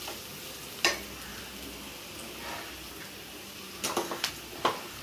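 Chopped onion and green chillies frying in oil in a nonstick pan with a faint steady sizzle, while a wooden spatula knocks and scrapes against the pan: one sharp click about half a second in and a quick run of four near the end.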